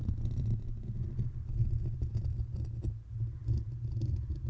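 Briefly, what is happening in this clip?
Fingernails scratching and rubbing over the metal mesh grille of a Blue Yeti microphone, close on the capsule, giving a continuous scratchy rustle over a heavy low rumble, with now and then a sharper tap or click.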